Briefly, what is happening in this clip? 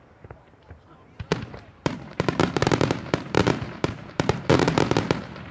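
F.lli Di Ponio aerial firework shells bursting: a handful of separate loud bangs, each echoing away.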